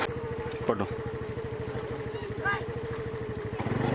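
A motor vehicle's engine running steadily, a fast, even low pulse with a steady hum above it. A short rising-and-falling cry comes about a second in.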